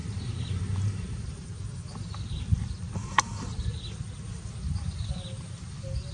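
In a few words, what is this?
animal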